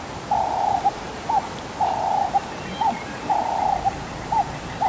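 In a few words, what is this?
bird call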